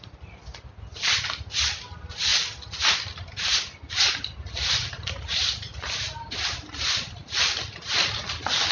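Broom sweeping a concrete floor in quick, regular swishing strokes, a little under two a second, starting about a second in.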